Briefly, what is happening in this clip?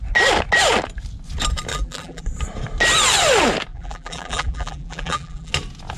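A power drill turning the bolt of a tailpipe expander inside an exhaust pipe, in four short trigger bursts. In each burst the pitch falls as the motor slows under load, and the last burst is the longest. Light clicking comes between the bursts.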